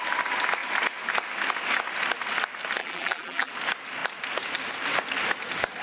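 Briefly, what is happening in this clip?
Audience applauding a figure skater as her program ends, many hands clapping without a break.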